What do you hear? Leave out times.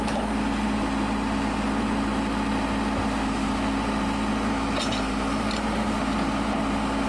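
Case 580L Turbo backhoe loader's turbocharged four-cylinder diesel running steadily at working revs while the backhoe digs, with scattered clanks and knocks from the bucket and boom.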